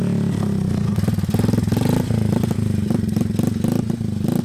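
Small three-wheeler ATV's engine running hard, revving up and down as the rider holds it up in a wheelie on its rear wheels.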